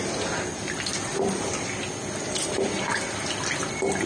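Wooden spatula stirring thin chickpea curry in a nonstick pan: soft wet sloshing with a few short, faint plops, one about one and a half seconds in and several more near the end.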